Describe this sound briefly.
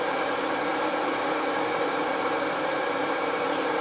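Metal lathe running with a steel tube spinning in its chuck, a steady mechanical drone.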